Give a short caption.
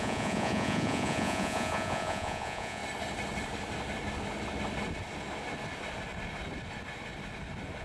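An Indian Railways electric locomotive's horn blares and drops slightly in pitch as the engine passes close by.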